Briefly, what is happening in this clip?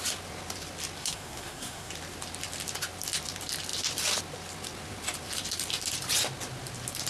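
Close handling noise of a teal fabric strip being wrapped around a plastic-bottle bangle.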